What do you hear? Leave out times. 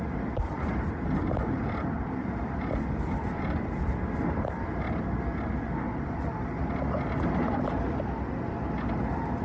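Steady rumble of an Amtrak passenger train running at speed, heard from inside the car, with a few sharp clicks at irregular moments.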